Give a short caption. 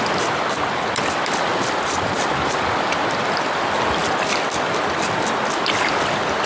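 Mountain river rushing steadily, an even unbroken water noise, with a few sharp clicks now and then.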